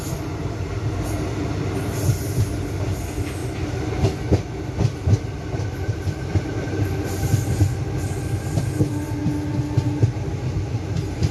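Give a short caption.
A moving passenger train heard from an open coach doorway: a steady rumble with frequent irregular wheel-on-rail clicks and clatter, and faint whining wheel squeal that slowly rises in pitch, as it runs close past a line of covered goods wagons.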